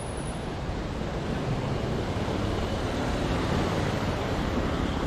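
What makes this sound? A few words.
vehicle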